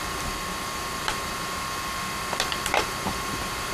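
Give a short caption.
Steady faint hiss and hum of a camcorder recording, broken by sharp handling clicks.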